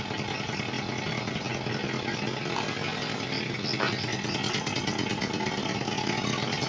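Engine of a boxy SUV running steadily at low speed as it is maneuvered slowly through a practice course, an even engine hum.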